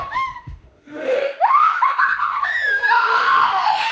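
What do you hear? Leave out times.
Several people laughing and shrieking together in excited uproar.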